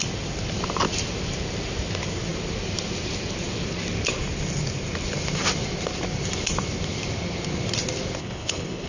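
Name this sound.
scissors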